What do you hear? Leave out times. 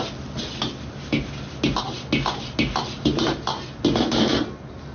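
Metal ladle clanking and scraping against a carbon-steel wok in quick repeated strokes as dried chilies and fried chicken pieces are stir-fried and tossed, with oil sizzling.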